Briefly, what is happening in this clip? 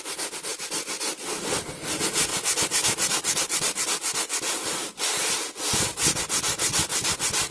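Fingers scratching and rubbing the surface of a printed fabric pillow in fast, repeated strokes.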